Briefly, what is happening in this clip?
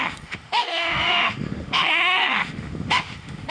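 French bulldog making strained sounds through its clenched teeth while it hangs and swings from a rope toy.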